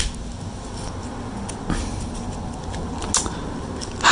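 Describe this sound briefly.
Plastic packaging of a sealed trading-card deck being worked open by hand.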